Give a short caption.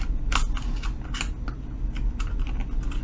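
Blunt scissors snipping through cotton wicking: a run of irregular sharp clicks as the blades open and close several times.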